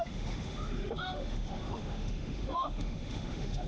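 Steady rumble of wind and sea around a fishing boat, with a few short shouts from the crew working the net and some faint clicks.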